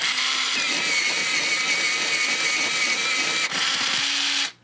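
Office World electric pencil sharpener's motor running as it sharpens a coloured pencil. It runs steadily for about four and a half seconds, stops, then starts again shortly before the end.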